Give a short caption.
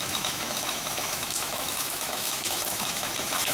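Light drizzle pattering on wet foliage.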